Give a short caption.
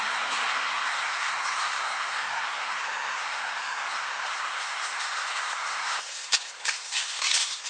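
A steady rushing hiss of wind through trees, swelling and easing.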